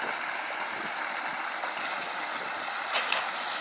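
Steady rush of running water, an even noise with no pitch to it, with a couple of faint clicks near the end.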